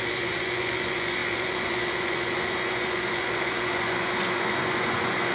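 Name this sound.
toy motor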